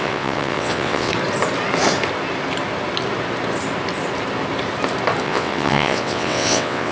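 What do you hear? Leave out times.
Eating sounds: a man chewing and smacking his lips on rice and chicken gravy eaten by hand, with fingers squishing and mixing rice on the plate. They come as scattered small clicks and smacks over a steady hiss.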